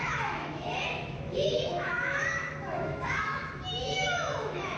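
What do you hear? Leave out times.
Young children's voices reciting on stage into microphones, heard in a large hall.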